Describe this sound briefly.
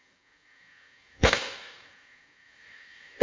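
SMG .22 full-auto air rifle, running on high-pressure air regulated at 1100 PSI, fired as seven single shots.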